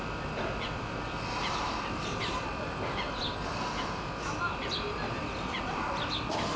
Berlin, Eichenstr. - restaurant boat at the quai
Berlin Eichenstr., entrance area for restaurant boat Hoppetosse, fridge generator, boat squeaking and creaking at the quai wall, wind